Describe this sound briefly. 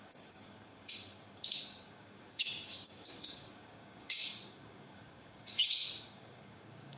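Young caged lovebird singing.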